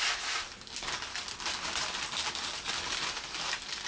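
Nacho Doritos tortilla chips poured from a crinkling foil chip bag into a metal baking pan, a dense rustling and rattling of chips.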